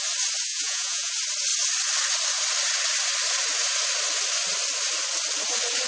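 Hot sugar syrup poured into ghee-roasted wheat flour in a kadhai, sizzling and hissing steadily as it hits the hot fat and flashes to steam while a ladle stirs it.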